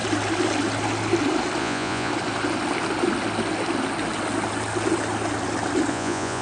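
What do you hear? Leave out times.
Shallow creek water rushing and burbling over a low ledge of stones into a rocky riffle, a steady unbroken flow.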